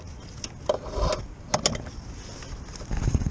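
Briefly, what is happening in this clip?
Ratchet wrench on a long extension clicking in runs as bolts are turned, with single metallic clinks of hand tools between the runs.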